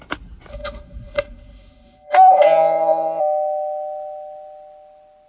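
A two-note doorbell-style chime, a high 'ding' and then a lower 'dong' a quarter second later, both ringing out and fading away over about three seconds. Before it come a few light clicks of plastic lures and hooks being handled in a tackle box.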